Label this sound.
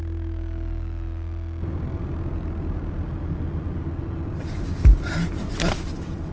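knocks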